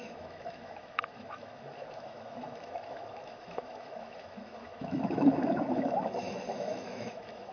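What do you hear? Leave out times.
Scuba diver breathing through a regulator underwater.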